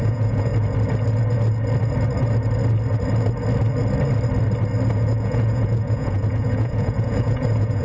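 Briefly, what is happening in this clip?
Steady low rumble of wind and road vibration picked up by a bicycle's handlebar-mounted camera while riding along a paved path.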